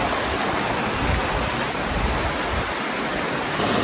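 Rocky mountain stream running, a steady sound of water flowing over rocks.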